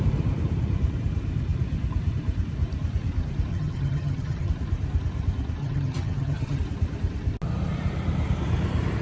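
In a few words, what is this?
vehicle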